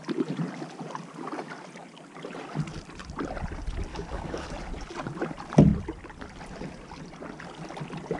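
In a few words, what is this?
wind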